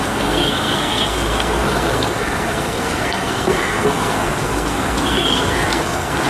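Chicken pakora pieces deep-frying in hot oil: a steady sizzling hiss with scattered crackles and a couple of sharper pops about halfway through.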